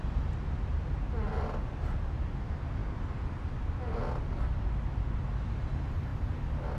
Quai de Saône à Lyon 4e, près du Pont Schuman, des amarres dune péniche à quoi gémissent.
Lyon, France, 16 November, 18:35